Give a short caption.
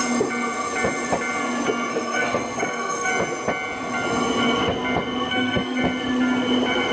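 Level-crossing warning bell ringing in steady, regular strokes.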